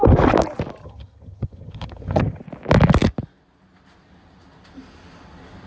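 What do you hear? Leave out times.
A phone dropping into bath water, recording as it goes.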